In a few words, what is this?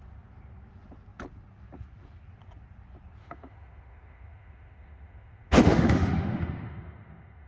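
rifle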